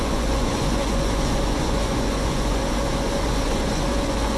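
Steady ventilation noise in a small room: an even low hum and hiss with a faint steady tone.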